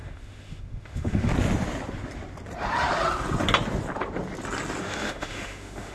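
Gusty wind buffeting the microphone, swelling about a second in and again about two and a half seconds in, with a sharp knock about three and a half seconds in.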